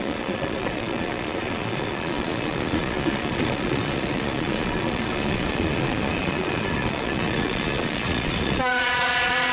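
Steady running noise of a train rolling along the track behind electric locomotives. About eight and a half seconds in, the locomotive horn sounds one loud, steady-pitched blast.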